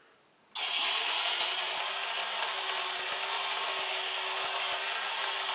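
Haynes Build Your Own Engine model, its small electric motor driving the clear plastic four-cylinder engine's crank, pistons and valve gear. It is switched on about half a second in, with a whine that rises as it spins up, then runs loud and steady before stopping abruptly near the end.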